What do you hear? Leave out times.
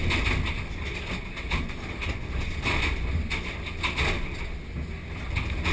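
Komatsu PC2000 hydraulic mining excavator heard from inside its cab: a steady low diesel engine rumble under load.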